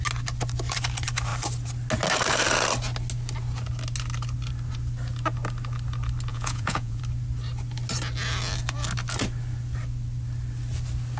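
Small plastic clicks and taps of stamping tools being handled: round ink pads opened and set down and a stamping platform's clear hinged door. There is a brief scuffing rustle a little over one and a half seconds in, and a steady low hum runs underneath.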